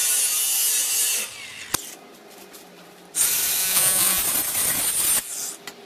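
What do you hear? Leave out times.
DeWalt DCG414 cordless angle grinder with a cut-off wheel cutting through metal.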